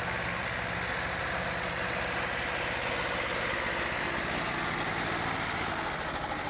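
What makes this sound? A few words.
tractor engine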